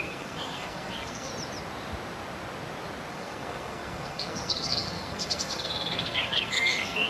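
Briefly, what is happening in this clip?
A songbird sings two phrases of quick high notes and trills.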